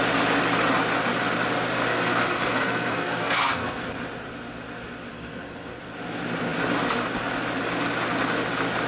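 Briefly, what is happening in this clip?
Drill press running with a reamer cutting into a pre-drilled hole in an aluminum plate, enlarging it to a snug fit for pins, with a few short sharp sounds from the cut.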